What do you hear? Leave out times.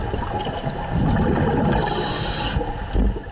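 Scuba diver breathing through a regulator underwater.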